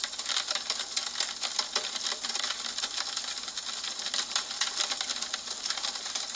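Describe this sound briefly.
Steady rain falling on a window pane: a dense, even stream of small sharp taps from the drops over a hiss.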